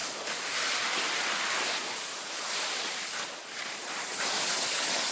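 Wind rushing over the microphone of a skier moving downhill, mixed with the hiss of skis sliding on packed snow, swelling and easing as speed changes.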